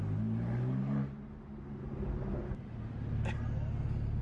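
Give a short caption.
Porsche 911 Turbo S twin-turbocharged flat-six pulling through city streets, heard from the open cockpit with the top down.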